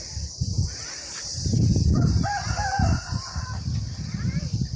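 A rooster crowing once, a little over two seconds in, over a low rumble that is loudest around the same moment.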